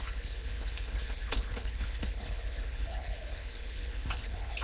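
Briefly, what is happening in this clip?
Water dripping and splashing faintly from a wet bather onto a concrete floor, with scattered small clicks and handling sounds over a steady low rumble.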